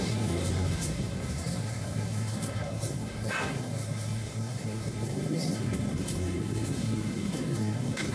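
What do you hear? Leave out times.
CNC laser cutting machine running as it cuts sheet steel: a steady mechanical hum that swells and eases a few times, with a few sharp clicks.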